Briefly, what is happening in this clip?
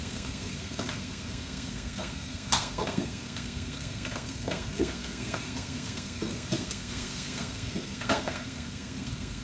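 Food sizzling in woks on a gas range under a steady low noise.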